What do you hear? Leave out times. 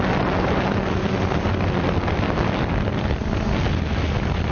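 Multirotor drone's propellers and motors humming steadily, with wind from the rotors buffeting the microphone.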